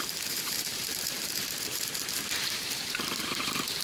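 Small fire of fatwood strips and dry bark just catching, crackling with a steady hiss.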